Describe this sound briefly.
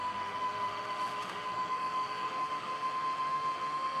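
Zipline trolley pulleys running along the steel cable: a steady high whine over a hiss, slowly getting louder.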